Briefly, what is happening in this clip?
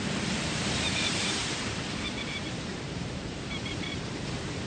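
Steady wash of ocean surf.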